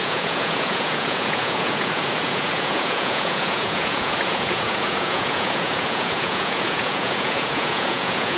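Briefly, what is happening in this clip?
Shallow rocky river rushing over boulders in small rapids: a steady, even rush of water.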